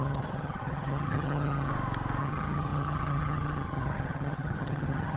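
Motorcycle engine running steadily as the bike rides over a rough dirt track, with a rapid, even chug from its firing.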